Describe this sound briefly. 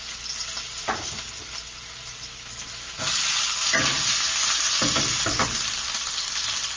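Chopped onion and garlic sizzling in hot oil in a wok, stirred with a metal spoon that scrapes and clinks against the pan.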